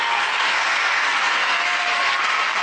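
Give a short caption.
Large arena audience applauding.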